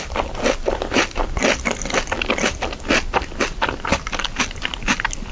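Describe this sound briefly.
Close-miked crunching and chewing of crisp deep-fried shrimp toast (menbosha): many sharp crisp bites and chews throughout.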